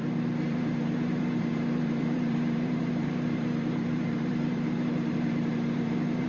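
A motor running with a steady, even hum that cuts in suddenly.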